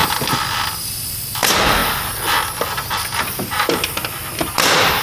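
Nail gun firing twice, about three seconds apart, driving nails to fasten a 2x6 wooden wedge into the boxed soffit framing.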